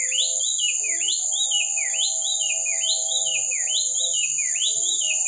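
Babbler (pelanduk dada putih, the 'minta duit' bird) singing a long unbroken run of whistled notes, nearly two a second, each dipping in pitch and sweeping sharply back up.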